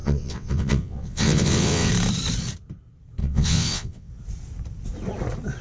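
Cordless impact driver with a 10 mm socket rattling the skid plate bolts loose, run in bursts: a long one about one and a half seconds in, a short one near four seconds, and another starting at the very end.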